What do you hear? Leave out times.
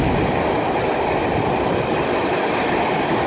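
Florida East Coast Railway freight train's tank cars rolling past, a loud, steady noise of steel wheels on the rails.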